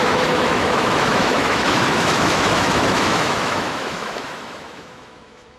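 Ocean surf washing over sand and rocks, a steady rush of water that fades away over the last two seconds.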